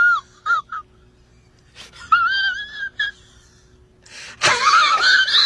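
A tabby cat yowling with its mouth wide open while another cat lies across it. There are wavering, wailing cries: one trails off in the first half second, another comes about two seconds in, and a louder, rougher one comes near the end.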